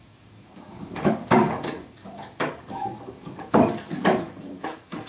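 A run of irregular knocks and clatters, about seven sharp ones, the loudest about one and a half seconds in and again about three and a half seconds in.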